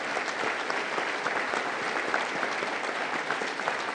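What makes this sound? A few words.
audience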